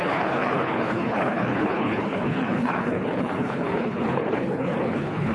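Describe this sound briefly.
Jet airliner engines at climb power, mostly a Tupolev Tu-154's three rear-mounted low-bypass turbofans, heard as a steady dense rush of noise.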